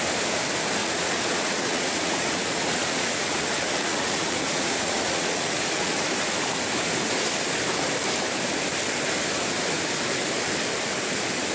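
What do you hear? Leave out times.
Shallow river rushing steadily over rocks and riffles.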